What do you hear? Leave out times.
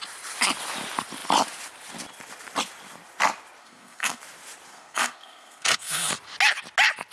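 Pomeranian barking.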